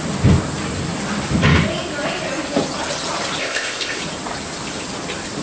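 Hands smoothing and moulding a wet plaster cast around a lower leg, with faint wet rubbing and handling sounds. There are two knocks, a small one about half a second in and a louder one just under two seconds in.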